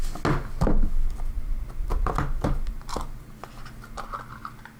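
A cardboard trading-card box being slit open with a blade and pulled apart by hand, with sharp cardboard cracks and scrapes, about half a dozen in the first three seconds, then quieter rustling handling.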